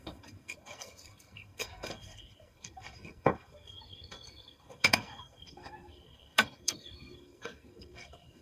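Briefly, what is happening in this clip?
Scattered clinks and taps of a steel trowel and clay bricks as bricks are set and pressed into wet cement mortar.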